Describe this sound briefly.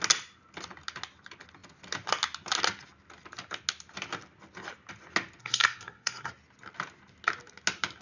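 Stiff clear plastic blister packaging crackling and crinkling in quick, irregular clicks as it is pulled off new inkjet print-head cartridges.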